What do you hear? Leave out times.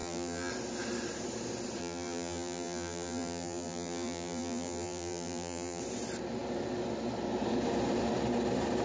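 Airbrush spraying thinned paint in a steady hiss over a steady machine hum.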